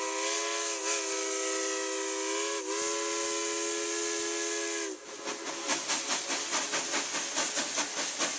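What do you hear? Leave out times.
Steam locomotive No. 190 blowing a long multi-note steam whistle.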